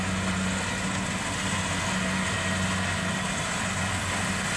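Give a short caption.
Kubota rice combine harvester's diesel engine running steadily as it cuts and threshes rice.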